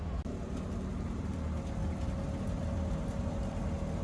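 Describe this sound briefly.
Engine and road noise heard from inside a small passenger vehicle's cabin while it drives along: a steady low engine drone with rattling noise over it.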